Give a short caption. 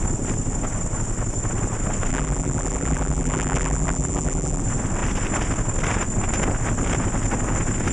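CH-47D Chinook tandem-rotor, twin-turbine helicopter hovering low overhead: loud, steady rotor and engine noise with a steady high whine, its rotor downwash buffeting the microphone.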